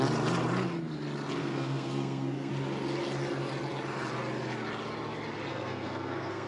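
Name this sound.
pickup truck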